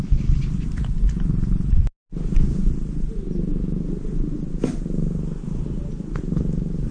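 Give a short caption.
Domestic mother cat purring steadily and continuously while her newborn kittens nurse.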